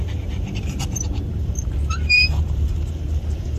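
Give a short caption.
A dog panting steadily.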